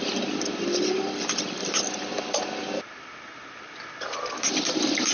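Utility knife trimming the rubber mouse-pad backing flush around a wooden push block: faint scraping cuts and small clicks, with one sharper click about halfway through, then a brief dead gap.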